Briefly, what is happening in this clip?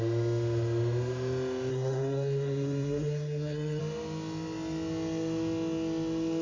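Turbocharged Yamaha YXZ1000R's three-cylinder engine running under way.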